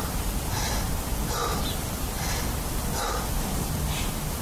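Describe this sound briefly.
A man's heavy breathing after a hard burpee and kettlebell set.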